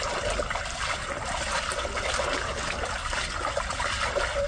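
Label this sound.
rooster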